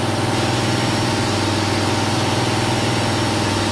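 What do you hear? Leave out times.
1995 Haas VF-3 CNC vertical mill cutting metal with an end mill: a steady spindle and cutting drone with several held tones, over an even hiss.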